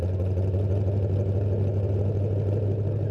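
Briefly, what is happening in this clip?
Demolition derby car's engine, loud through short open exhaust stacks, revving up and dropping back several times.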